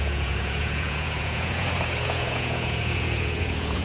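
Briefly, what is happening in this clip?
Off-road 4x4 vehicles' engines running at low revs as they crawl down a rutted dirt track.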